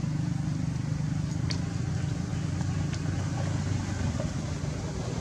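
Steady low engine hum, like a motor vehicle running at idle, easing off about four and a half seconds in, with a few faint ticks over it.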